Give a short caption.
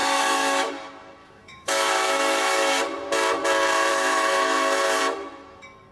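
Diesel locomotive air horn sounding long blasts for a grade crossing, with two short breaks.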